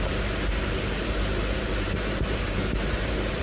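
A faint steady low hum, with a few soft knocks a little after halfway as a pet puma shifts its body and paws on a tiled floor.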